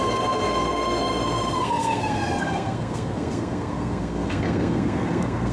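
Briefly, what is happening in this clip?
BART train's propulsion motors whining in several tones that slide down in pitch as the train brakes into the station.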